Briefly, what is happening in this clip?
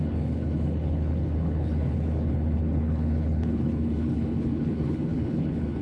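Steady drone of a jet airliner in flight heard from inside the cabin, engine and airflow noise with a low hum in it.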